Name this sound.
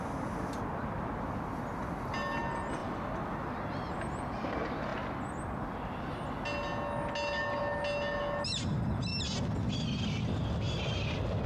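outdoor ambience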